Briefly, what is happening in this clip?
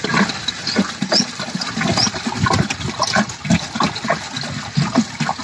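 Cow urine glugging and splashing as it is poured from a plastic jerrycan into a drum of water and cow dung, an irregular gurgling that runs on without a break.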